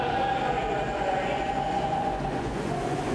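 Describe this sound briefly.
Odakyu electric commuter train standing at an underground station platform before departure. A steady high tone.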